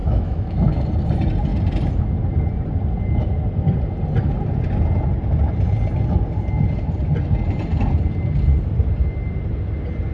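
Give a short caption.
City street ambience with electric trams on street track.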